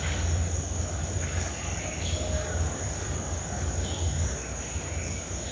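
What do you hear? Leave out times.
Cumin seeds sizzling faintly in hot oil with scattered small crackles, as the spice tempers for a curry.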